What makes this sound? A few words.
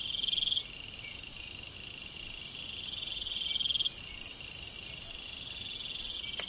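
cricket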